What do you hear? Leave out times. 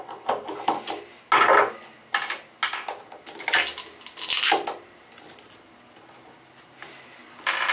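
A nut driver unscrewing the four small bolts from a JBL 2412 compression driver, with a run of short metallic clicks and clinks as the tool turns and the loose bolts are handled and set down on a wooden bench.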